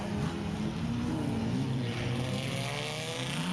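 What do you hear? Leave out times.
Banger racing car engines running on the oval, loud and continuous. Their pitch rises and falls again and again as the cars rev and pass.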